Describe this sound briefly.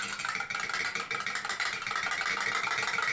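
A metal spoon beating raw eggs with salt in a stainless-steel bowl.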